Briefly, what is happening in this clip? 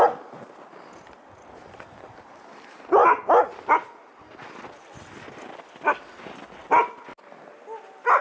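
Sled-dog huskies barking: about twenty short, sharp barks, some single and some in quick runs.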